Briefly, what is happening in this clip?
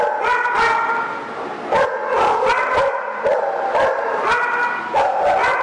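Several dogs barking and yipping together in a continuous loud din, with pitched calls following one another without pause.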